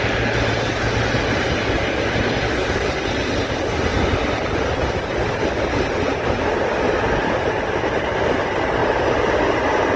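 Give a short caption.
Boeing 777-300ER's twin GE90-115B turbofan engines running at taxi power, heard from a distance.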